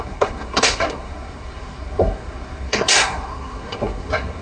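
Scattered light metallic clinks and taps, with a louder clatter about three seconds in, as a 1/4-inch bolt and the bent sheet-metal fender tab are worked into line against a steel tube rocker panel.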